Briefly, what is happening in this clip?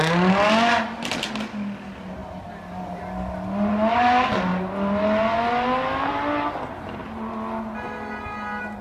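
Lamborghini Huracán Spyder's V10 idling steadily.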